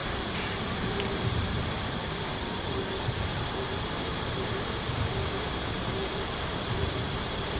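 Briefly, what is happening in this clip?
A loud, steady rushing noise that does not change at all, with a faint high-pitched whine running over it.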